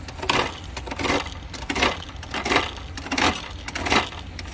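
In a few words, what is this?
fin comb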